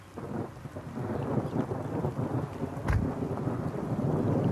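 Thunderstorm sound outdoors: a rushing, crackling noise that swells over the first second or so, with one sharp low thud about three seconds in.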